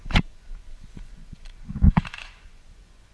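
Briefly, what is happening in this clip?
Coins clinking one at a time against each other and a clear plastic jug.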